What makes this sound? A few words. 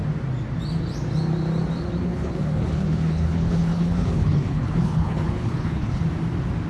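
vehicle engine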